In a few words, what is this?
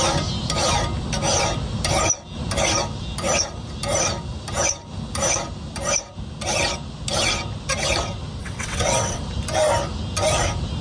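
file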